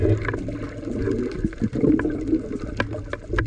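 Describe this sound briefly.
Muffled underwater water noise heard through a submerged camera: irregular bubbling and gurgling that swells and fades.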